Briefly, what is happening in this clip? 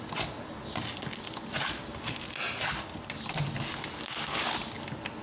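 Hand pressing and squishing a pink cloud cream slime, giving irregular sticky clicks and crackles as it is pushed down and released.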